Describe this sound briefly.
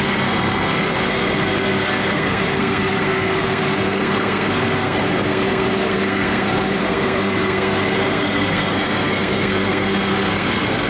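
Steady hum of a standing ÖBB Cityjet (Siemens Desiro ML) electric multiple unit, its ventilation fans and electrical equipment running.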